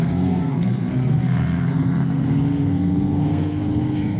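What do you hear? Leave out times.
Several compact race cars' engines running hard at once, each revving up and falling back as the cars accelerate and lift, so that their pitches rise and fall across one another throughout.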